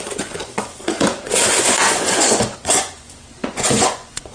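Cardboard packaging and a paper leaflet being handled: scraping and rustling with a few sharp taps, the loudest about one and two seconds in.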